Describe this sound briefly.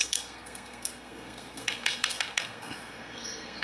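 A steel screwdriver tip clicks and scrapes against the aluminium body of a chainsaw carburetor as it is worked into the ports. The contacts come in quick bursts of sharp clicks, several groups of five to eight.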